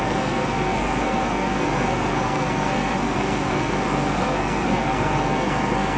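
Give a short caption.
Desktop laser cutter running as it cuts a lattice of slits into thin plywood: a steady machine hum with a constant high whine.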